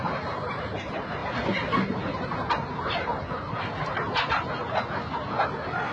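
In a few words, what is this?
chickens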